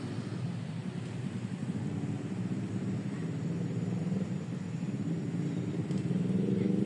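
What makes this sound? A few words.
crossing alarm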